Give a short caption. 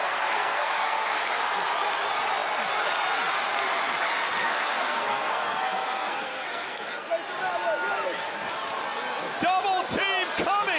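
Bodies slamming onto a wrestling ring's canvas with heavy thuds.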